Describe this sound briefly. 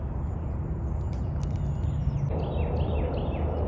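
Birds calling in quick series of short, falling notes, several overlapping, over a steady outdoor background noise.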